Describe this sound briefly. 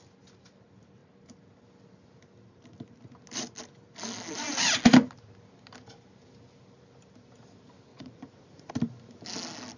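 Cordless drill-driver driving wood screws through a steel angle bracket into a pine board, in two short runs.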